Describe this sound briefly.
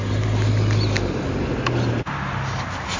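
A low steady hum, like a motor running nearby, under faint outdoor background noise and a few light clicks.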